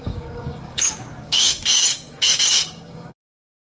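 Black francolin (kala teetar) calling: one high note about a second in, then two pairs of loud high notes in quick succession. The sound cuts off suddenly a little after three seconds.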